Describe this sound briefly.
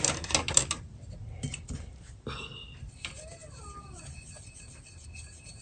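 Paintbrush working colour in a ceramic palette dish.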